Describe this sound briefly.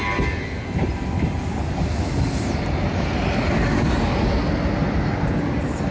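Blue SNCF TER regional train pulling in alongside the platform. Its wheels clack over rail joints and the running rumble grows louder as it draws close.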